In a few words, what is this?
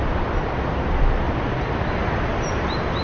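ambient noise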